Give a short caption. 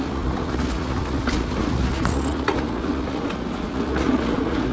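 Bicycle rolling on asphalt.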